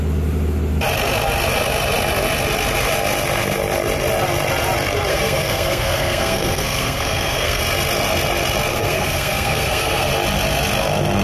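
2000 W continuous-wave laser cleaner ablating heavy rust off steel: a steady, dense crackling hiss that starts abruptly about half a second in. Before it, a low hum.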